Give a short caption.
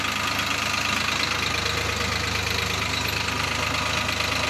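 Tractor diesel engine running under load, driving a Shaktiman rotary tiller (rotavator) through the soil.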